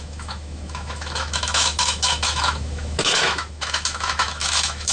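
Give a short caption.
Clicks, taps and scrapes of a blue-handled knife and fingers working at a diecast metal toy car, freeing it from its packaging.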